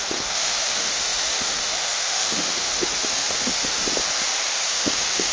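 Small waterfall pouring over rock ledges: a steady, loud rush of falling water.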